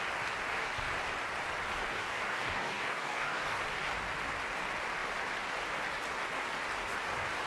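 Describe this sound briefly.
Concert hall audience applauding steadily.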